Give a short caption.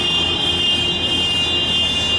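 Road traffic rushing past.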